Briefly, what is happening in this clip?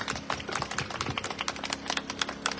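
A small crowd clapping: many quick, irregular hand claps, with a steady low hum underneath.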